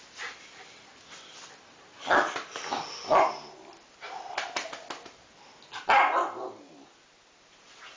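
Siberian husky puppy barking: two loud barks about a second apart, a softer drawn-out vocal sound, then a third loud bark, with quieter stretches before and after.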